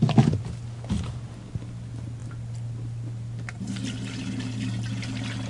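A few clicks of plastic containers being handled, then, about three and a half seconds in, water starts pouring from a plastic jug through a funnel into the emptied Bora-Care jug to rinse it. A steady low hum lies under it throughout.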